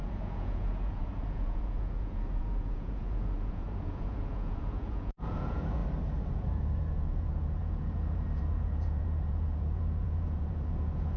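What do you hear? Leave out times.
Interior sound of a GWR Class 166 diesel multiple unit: its underfloor Perkins diesel engines running with a steady low drone as the train moves along.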